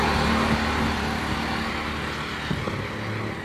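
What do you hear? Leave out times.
A motor vehicle passing by.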